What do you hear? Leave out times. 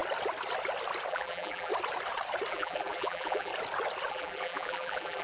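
Steady, even rush of flowing water, thin and hissy with no low rumble.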